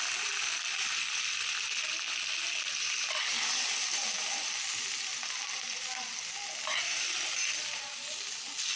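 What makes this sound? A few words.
sizzling meat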